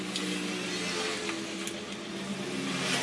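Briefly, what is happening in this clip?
Stiff sticker backing paper crinkling and rustling as it is peeled away from vinyl film.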